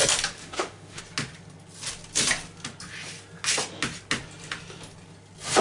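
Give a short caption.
Chef's knife cutting up a raw white cabbage on a plastic chopping board: irregular crisp crunches as the blade goes through the leaves and core, with knocks of the blade on the board.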